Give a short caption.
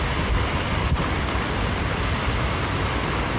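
Heavy wind-driven rain pouring down steadily in a severe storm.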